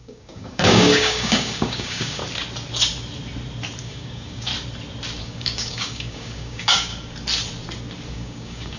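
A desk drawer and a hand-sanitizer bottle being handled: a loud knock about half a second in, then a few small clicks and soft rubbing as hands are rubbed together with sanitizer, over a steady low hum.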